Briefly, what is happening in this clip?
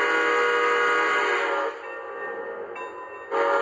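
Lionel model Santa Fe steam locomotive's onboard sound system sounding a steam whistle chord: two long blasts.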